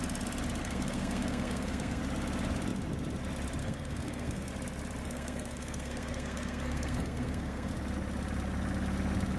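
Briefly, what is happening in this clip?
Bobcat S205 skid steer loader's diesel engine idling steadily.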